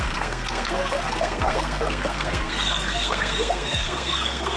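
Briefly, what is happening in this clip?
Water trickling steadily, as of a small stream.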